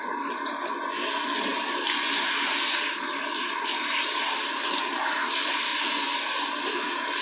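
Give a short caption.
Handheld salon shower head spraying water onto hair and scalp at a shampoo basin, with the water splashing and running into the sink.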